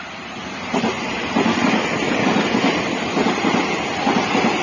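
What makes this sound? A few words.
train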